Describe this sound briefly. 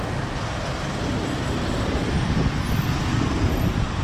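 Road traffic on a city street.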